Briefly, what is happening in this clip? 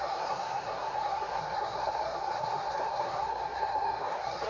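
Steady machine running noise with a constant mid-pitched whine from a radio-controlled excavator and dump truck at work.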